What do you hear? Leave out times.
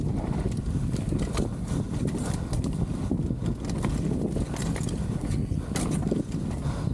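Mountain bike ridden fast down a dirt trail: a steady rush of wind over the microphone and rumble of tyres on dirt, with frequent clicks and rattles as the bike hits bumps.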